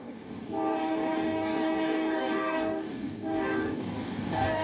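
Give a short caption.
A Norfolk Southern freight train's diesel locomotive air horn sounds a string of chord blasts that grow louder as the train approaches. The last four blasts run long, long, short, long, the grade-crossing signal.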